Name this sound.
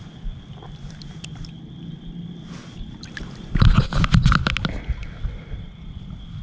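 fish splash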